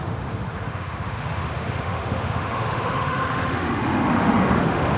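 A motor vehicle's engine running, a low pulsing drone that grows steadily louder as it approaches.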